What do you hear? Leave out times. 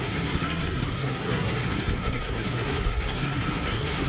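Massey Ferguson 87 combine harvester running steadily while cutting and threshing barley: a constant engine hum mixed with the noise of the header and threshing machinery working.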